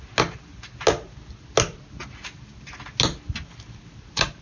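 Fingers poking and pulling soft glitter slime, giving a series of sharp wet clicks and pops, five loud ones about a second apart with fainter ones between.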